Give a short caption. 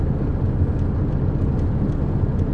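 A 2001 MCI D4000 coach's Detroit Diesel Series 60 inline-six diesel running steadily, heard on board from the back of the bus. It makes a low drone whose pitch holds level throughout.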